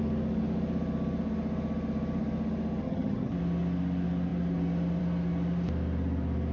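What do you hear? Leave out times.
Chevrolet 327 small-block V8, freshly rebuilt, running at a steady speed on an engine dyno and exhausting through cast-iron exhaust manifolds.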